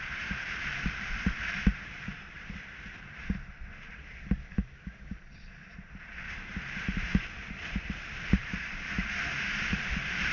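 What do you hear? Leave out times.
Snowboard riding down a choppy, tracked-out slope: the board's edges hiss and scrape over the snow in swells that rise and fall with each turn. Frequent low knocks and rumble come from the board bumping over the chop and from wind on the camera's microphone.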